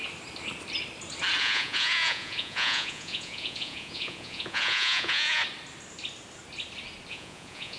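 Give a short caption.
Eurasian jays giving harsh screeching calls.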